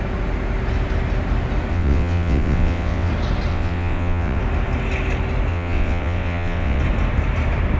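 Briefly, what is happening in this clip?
Steady low rumble of a ship's engines, with a faint steady hum running through the first part and light clicking later on.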